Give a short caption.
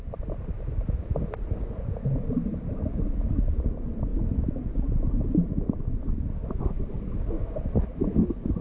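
Muffled underwater rumble of water moving around a camera held below the surface, low and steady with scattered faint clicks.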